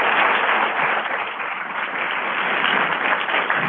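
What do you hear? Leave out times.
Audience applauding.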